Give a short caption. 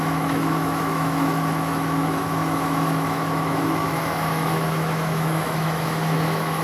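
Soap plodder running with a steady hum, its screw pushing soap through a 1 mm mesh screen and extruding fine soap noodles.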